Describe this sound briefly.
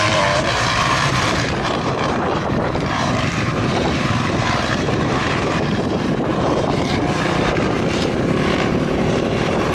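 Several motocross dirt bikes racing around a track, their engines revving up and down as the riders work through corners and jumps, with wind noise on the microphone.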